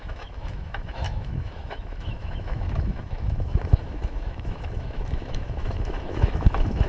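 Mountain bike rolling over a rough dirt trail: a low rumble with many small knocks and rattles, growing louder, and a brief sharp squeak near the end.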